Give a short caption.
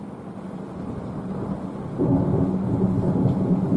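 Thunder.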